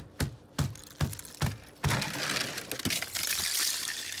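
Ice glazing on a truck being cracked and snapped off by hand: five sharp cracks about every half second, then about two and a half seconds of dense crackling and crunching ice.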